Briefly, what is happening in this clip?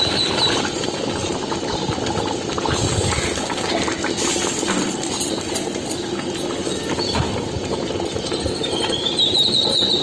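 Fish curry boiling in a steel pot, a steady bubbling hiss.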